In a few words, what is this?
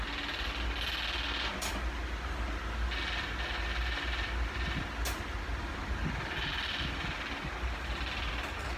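petting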